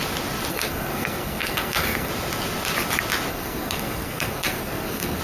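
A kitten playing with yarn on a carpet: about a dozen light, irregular clicks and taps over faint room hiss, two of them with a brief high ring.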